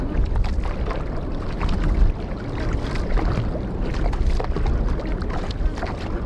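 Wooden paddle dipping and pulling through seawater beside a small outrigger canoe, with repeated splashes and water rushing past the hull.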